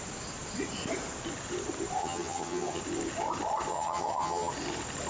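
A series of short, low animal calls, building to a quicker, louder burst of calls about three seconds in, over a steady high-pitched tone.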